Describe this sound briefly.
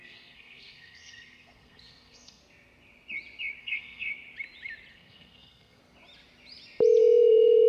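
Small birds chirping and singing over and over, with a faint steady hum beneath.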